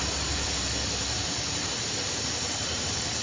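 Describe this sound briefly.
Automatic sanding machine's belt sanding head grinding the outer wall of a spinning aluminium pot: a steady high hiss.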